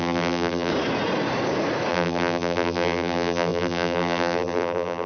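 Double-stack intermodal freight cars rolling past on steel rails, a dense clatter of wheels and rail joints that fades near the end as the last car moves away.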